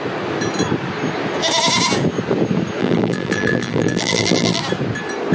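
Peacock goat bleating twice, two short quavering bleats about two and a half seconds apart, over a steady low background noise.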